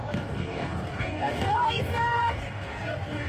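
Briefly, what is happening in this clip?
Basketball game in a gym: a ball bouncing and occasional sharp knocks over a steady hum of crowd noise.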